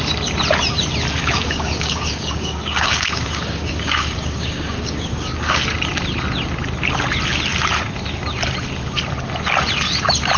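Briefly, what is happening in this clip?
Grass rustling and brushing as someone walks and reaches through tall grass.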